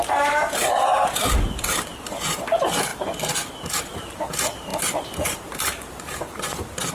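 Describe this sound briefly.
Chickens clucking in short wavering calls several times, over runs of quick knife scrapes across blackened pork skin in a basin of water.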